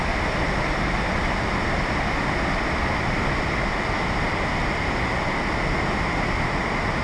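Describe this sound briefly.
A wide, low waterfall pouring over stepped rock ledges with a steady rushing sound, carrying a heavy flow with the dam upstream open.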